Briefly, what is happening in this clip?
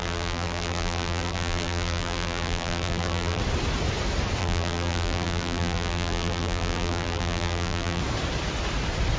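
Steady rain sound, an even hiss with a low rumble underneath, running without change as a background track.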